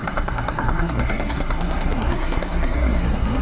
slovenska cesta, ljubljana - traffic signals